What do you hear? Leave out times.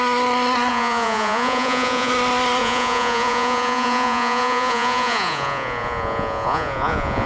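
34cc two-stroke gas engine of a 1/5-scale FG Modellsport Evo RC car running flat out on a speed run. It holds one steady pitch that does not climb any higher, with a few brief dips when the throttle is eased.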